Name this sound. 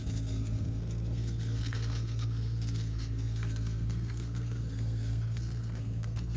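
kitten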